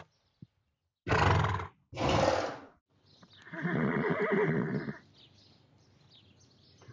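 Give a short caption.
Horses neighing.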